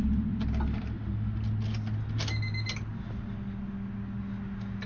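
Ignition switched on in a 2000 Honda Civic: the in-tank electric fuel pump primes with a steady low hum, with a few light clicks and a short beep about halfway through, then a higher steady hum near the end. The pump is delivering no fuel to the disconnected line.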